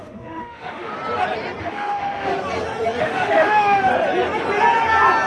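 A crowd of many people talking and shouting at once, with no single voice standing out. It swells about a second in and cuts off abruptly at the end.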